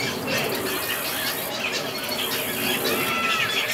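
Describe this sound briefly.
Nesting egret colony calling: many short squawks and squeals overlapping without a break.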